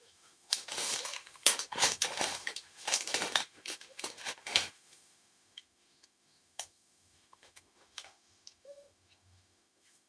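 Small plastic toy kitchen pieces being handled: a dense rustling clatter for about four seconds, then a few scattered light clicks as pieces are set down.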